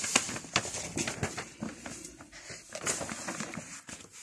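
Paper rustling with irregular clicks and taps from hands shifting the sheets and handling the phone filming them. The sound cuts off abruptly near the end.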